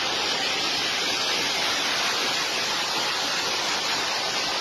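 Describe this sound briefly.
Loud, steady rushing roar of a C-17 transport's jet engines heard close up under the wing, mixed with wind buffeting the microphone.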